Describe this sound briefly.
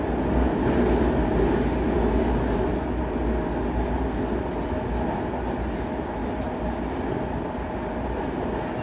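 Interior running noise of a Yokohama Municipal Subway 3000A-series train with Mitsubishi GTO-VVVF traction, heard inside the car between stations.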